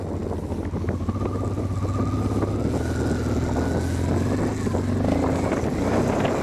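Honda Transalp's V-twin engine running under load as the motorcycle rides through snow, its note climbing slowly from about half a second in before easing off near the end. Wind buffets the microphone throughout.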